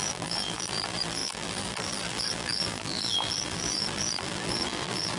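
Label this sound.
freight train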